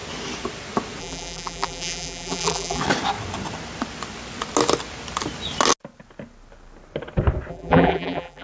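Light clicks and taps of a cardboard takeaway box being handled, with two louder thumps near the end.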